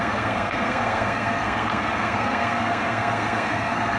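Wooden spoon stirring rice and black beans through their cooking liquid in a pot, with three light clicks of the spoon against the pot, the sharpest near the end, over a steady rushing noise.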